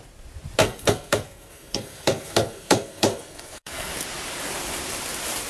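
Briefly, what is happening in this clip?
Rubber mallet tapping on the engine side cover of a Honda ANF125 Innova to break the stuck cover free, since it is pretty tight. A few scattered taps.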